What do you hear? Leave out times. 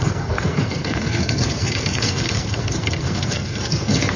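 Footsteps on dock boards, heard as scattered light knocks over a steady low rumble of wind and handling noise on the phone's microphone while walking.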